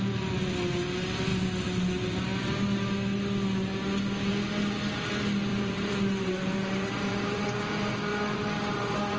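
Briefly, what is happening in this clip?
Claas Jaguar forage harvester and John Deere tractor running steadily together while harvesting silage: a constant machine drone with several held tones.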